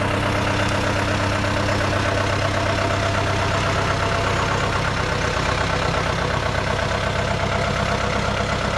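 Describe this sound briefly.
Sumitomo S160 tracked excavator's diesel engine idling steadily.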